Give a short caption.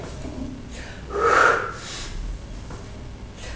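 A man's forceful breathing while doing weighted pull-ups.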